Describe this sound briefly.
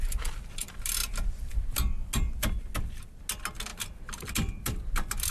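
Hand tools clicking and clinking on the metal of a trailer's disc brake caliper as its bolts are worked loose: many sharp, irregular metallic clicks.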